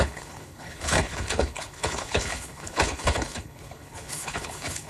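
Handling noise of a resin bird figurine being rubbed with a paper towel and knocked against a wooden board: a run of irregular small knocks and scrapes, with soft paper rustling.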